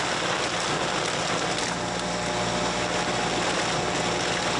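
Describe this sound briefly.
Motorized duck-plucking machine running steadily, stripping feathers off a duck held against it. The rushing noise swells each time the bird is pressed into the spinning pickers, several times over.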